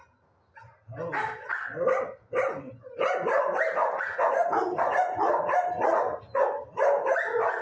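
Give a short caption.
Dogs barking in shelter kennels: many barks overlapping into a near-continuous din.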